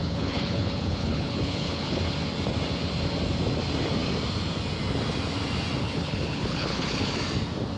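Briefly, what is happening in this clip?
Hitachi excavator with a 36-metre long-reach boom, its diesel engine and hydraulics running steadily while the boom works.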